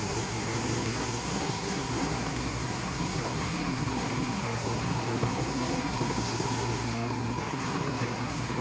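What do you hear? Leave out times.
Cabin noise of an MTR M-Train electric multiple unit running.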